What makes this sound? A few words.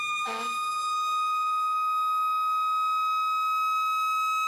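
siren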